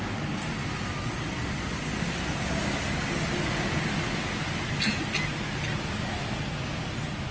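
Steady low background rumble, with a few short clicks about five seconds in.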